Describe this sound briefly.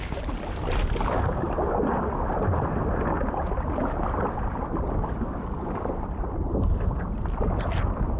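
Surfski moving through choppy open sea: water rushing and splashing along the hull and paddle blades dipping into the water stroke after stroke, with wind buffeting the microphone.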